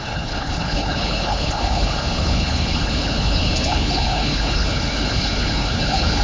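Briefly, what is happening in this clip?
Birds calling outdoors.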